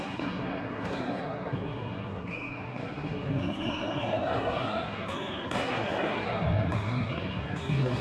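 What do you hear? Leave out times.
Badminton doubles rally in a large sports hall: sharp racket strikes on the shuttlecock come at irregular intervals, with short high shoe squeaks on the court floor. Voices carry from the neighbouring courts.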